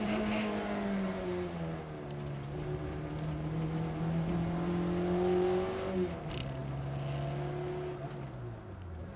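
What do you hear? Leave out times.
Peugeot 106 Rallye's engine heard from inside the cabin, driven hard on a circuit: the revs climb and fall back several times as it changes gear and brakes for corners.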